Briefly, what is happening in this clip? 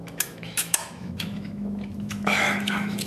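A person slurping noodles loudly several times, in short noisy surges.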